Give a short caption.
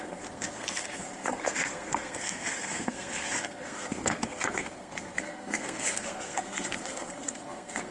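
A sheet-mask pouch being handled and turned over, crinkling and rustling in the hands.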